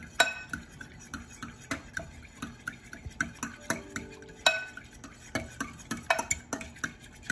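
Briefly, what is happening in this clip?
Metal fork stirring a milk and cornstarch mixture in a glass bowl: quick, continual clinks and scrapes of the fork against the glass.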